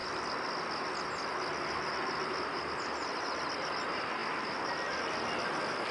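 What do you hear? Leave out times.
Crickets trilling continuously in a high, finely pulsing chorus over a steady background hiss, with a few faint, short high chirps.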